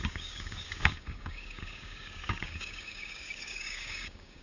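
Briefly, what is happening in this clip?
Scale RC 4x4 truck driving through shallow water and slush on lake ice: splashing and sloshing around its tyres with frequent sharp clicks and crackles.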